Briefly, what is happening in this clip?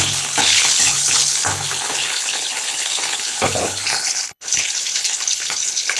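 Curry frying in hot oil in a metal kadai, with a steady sizzle.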